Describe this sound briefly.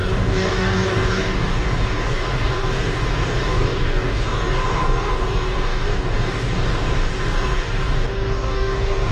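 John Deere tractor engine running under load in the cab while driving front and rear mowers through grass, a steady drone with a whine over it.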